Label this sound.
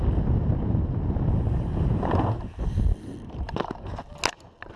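bike crash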